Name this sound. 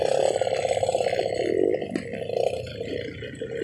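motorcycle engine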